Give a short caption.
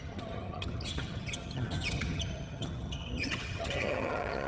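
Live game sound of a basketball being dribbled and bounced on a hardwood court, with voices calling out at times.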